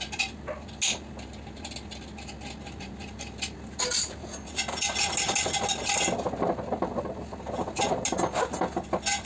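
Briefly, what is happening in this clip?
Sheet-metal blower parts of a fan coil unit being pried apart and pulled out by hand with a screwdriver.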